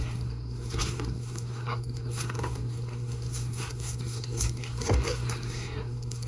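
Chef's knife slicing through a raw salmon steak on a bamboo cutting board: faint crunching and crackling as the blade goes through skin and flesh, with two knocks of the blade on the board about half a second apart a little past four seconds in.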